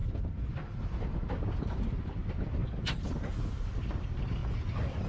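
Wind buffeting the microphone aboard a panga, a steady loud rumble, with scattered knocks and slaps and a sharp one about three seconds in.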